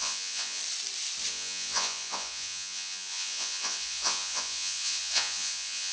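Diced carrots and green peas sizzling in hot oil in a stainless steel pan, stirred with a metal spatula that scrapes and clinks against the pan at irregular intervals.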